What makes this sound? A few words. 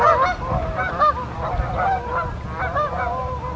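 goose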